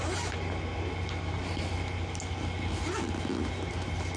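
Zipper on a fabric bag being pulled closed in short scraping pulls, with the bag handled between them, over a steady low hum.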